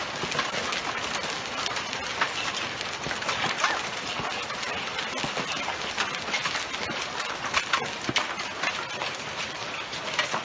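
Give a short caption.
Hailstones pelting a swimming pool and the paving around it: a dense, irregular clatter of hard hits and splashes.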